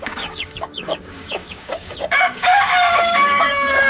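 Chicks peeping in short, quickly repeated falling chirps, and a little over two seconds in a rooster crows: one long call that is the loudest sound.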